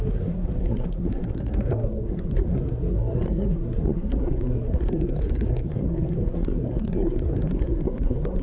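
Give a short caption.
Cyclocross bike ridden hard off-road: a steady loud rumble of tyres and frame over rough ground, scattered with small knocks and rattles.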